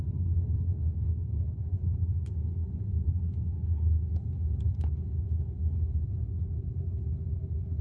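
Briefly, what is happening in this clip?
Cabin noise of an Airbus A330-300 rolling out on the runway after landing: a loud, steady low rumble from the wheels and Rolls-Royce Trent 700 engines that eases slightly as the aircraft slows.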